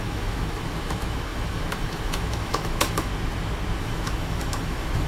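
Computer keyboard keys tapped in a quick run of about eight clicks, two to three seconds in, as a number is typed, over a faint steady hum.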